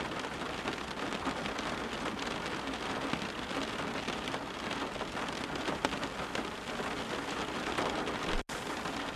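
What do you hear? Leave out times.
Steady rain falling, an even hiss of drops throughout.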